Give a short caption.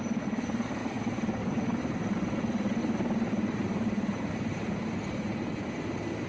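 Sikorsky S-64 Skycrane heavy-lift helicopter hovering low overhead with a slung load: loud, steady rotor and turbine noise.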